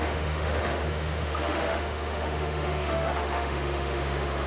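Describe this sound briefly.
Truck-mounted pressure digger drilling into rocky ground: its engine runs steadily under load with a low hum that dips briefly now and then, while the auger grinds through rock and spoil, with scattered sharp knocks.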